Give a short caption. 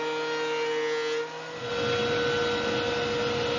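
Electric power tool's motor running with a steady whine that wavers slightly in pitch.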